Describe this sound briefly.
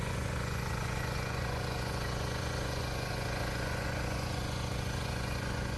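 Walk-behind mini power tiller's small engine running steadily under load as its rotary tines churn the soil. The engine note stays even throughout.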